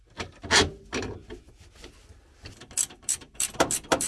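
A single clunk of metal parts being handled about a second in, then short metallic clicks several times a second near the end: a ratchet spanner tightening the nut on the steel gearbox strap that clamps the new urethane bush.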